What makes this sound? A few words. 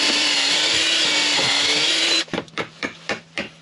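power drill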